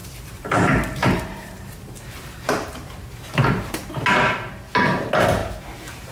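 A string of about seven short clunks and scrapes as a 2007 Toyota Camry's engine mount is wriggled and knocked against its brackets while being worked free of the jacked-up engine.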